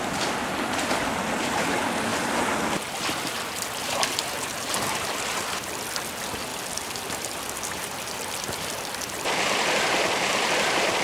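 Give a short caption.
Shallow creek water running over stones.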